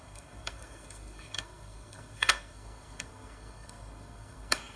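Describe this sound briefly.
Small scattered clicks and taps as wires are fitted and a screwdriver works the screws of a plastic terminal block, about six in all.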